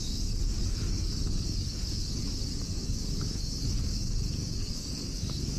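Steady high insect drone, over a low, uneven rumble.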